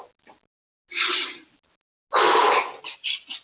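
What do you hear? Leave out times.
A man's heavy breathing while holding a squat.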